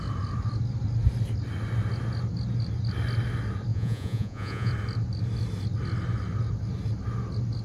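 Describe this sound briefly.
Crickets chirping in a fast, even pulse that never lets up, over a steady low hum. A few short, sharp clicks stand out now and then.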